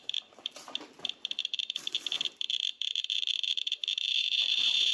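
Radiation Alert Inspector Geiger counter chirping with each detected count. The chirps come faster and faster until, about four seconds in, they run together into a near-continuous high tone. This is the count rate climbing steeply as the counter is brought to radioactive sample containers.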